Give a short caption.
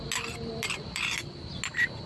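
Irregular sharp clinks and taps of a small sauce bowl and utensils against a frying pan, over the bubbling of river prawns simmering in sauce.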